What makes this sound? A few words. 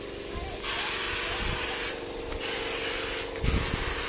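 spray gun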